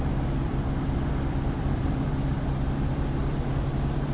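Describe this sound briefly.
Just Aircraft SuperSTOL light aircraft in flight, heard from on board: a steady engine and propeller drone under heavy wind rumble on the microphone.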